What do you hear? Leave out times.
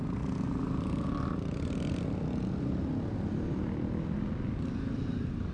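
A pack of motorcycles riding together at low speed, their engines making a steady low rumble.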